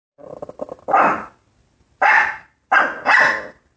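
Miniature schnauzer barking at something outside the window: a quiet low grumble, then four sharp barks, the last two close together.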